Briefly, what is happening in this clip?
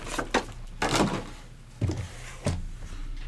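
Clear plastic shrink-wrap crinkling and tearing as a sealed trading-card box is unwrapped, with scattered clicks and knocks of the cardboard box being handled.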